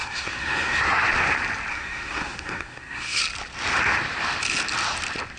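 Close rustling and handling noise from an angler's jacket sleeves and spinning rod and reel as he works a retrieve. There are several short scuffing bursts, the loudest about half a second in.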